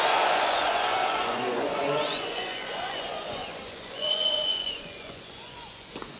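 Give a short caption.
Tennis rally on a clay court.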